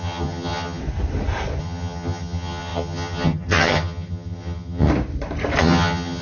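Steam iron at work on bedsheets: quiet handling and knocks of the iron on the cloth and table, with a short, loud hiss about three and a half seconds in and a weaker one about two seconds later.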